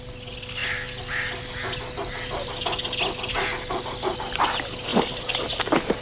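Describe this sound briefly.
Horses' hooves clattering over stony ground in quick, dense runs.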